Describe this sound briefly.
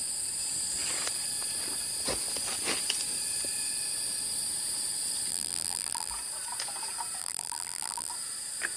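Insects droning steadily at a high pitch, with a short falling chirp repeating in the background and scattered sharp knocks.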